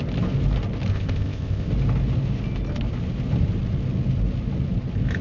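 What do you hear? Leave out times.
Rain on a car's windscreen and body, heard from inside the cabin, over the steady low hum of the engine and tyres on the wet road.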